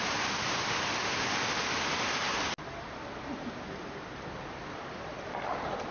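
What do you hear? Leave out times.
Heavy rain, a dense steady hiss.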